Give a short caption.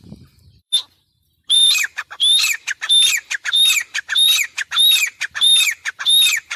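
Gray francolin calling.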